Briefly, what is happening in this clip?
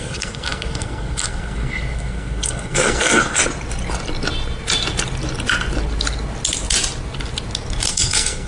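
Close-miked eating of crab with fufu and okra soup: chewing with scattered sharp cracks and clicks, some in quick clusters.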